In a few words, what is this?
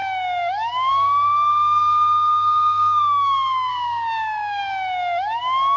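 siren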